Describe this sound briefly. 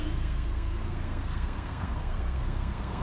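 Steady road-vehicle noise: a continuous low rumble of traffic, without speech.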